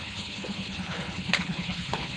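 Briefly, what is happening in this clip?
Pork cubes frying in oil in an aluminium wok, sizzling, with a spatula scraping and knocking against the pan as it is stirred.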